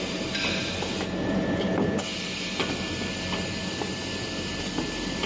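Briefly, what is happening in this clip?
Industrial band saw roll-paper cutting machine running and cutting jumbo tissue rolls: steady mechanical noise with a faint steady whine, scattered knocks and a few short hisses.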